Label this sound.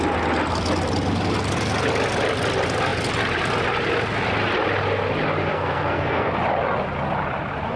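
propeller aircraft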